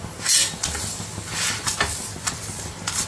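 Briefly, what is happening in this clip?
Steel spatula scraping and clinking against an iron tawa as a roti is pressed and turned, in scattered short scrapes with a steady low hum under them.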